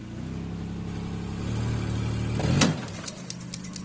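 Pickup truck engine revving up in two steps as it pulls on a chain to drag a fence post out of the ground, with a sharp crack near the middle. The engine then drops back to idle while a run of light clicks follows.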